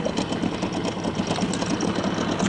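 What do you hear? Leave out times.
Fishing reel being cranked in fast, a quick run of clicks over a steady whirr, as a hooked giant snakehead is drawn to the landing net. The fish splashes at the surface.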